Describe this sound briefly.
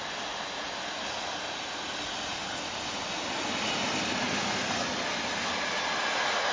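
Intermodal container wagons of a Class 66-hauled freight train running past at speed, a steady noise of wheels on rail.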